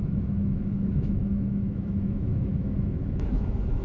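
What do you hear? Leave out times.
Running noise of the Argo Parahyangan intercity train heard from inside a passenger coach: a steady rumble of wheels on rails with a constant low hum.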